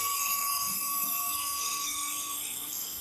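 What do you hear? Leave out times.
A paper pulp egg tray forming machine running, with a steady high-pitched whine throughout.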